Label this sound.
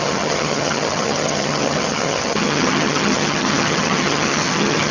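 stream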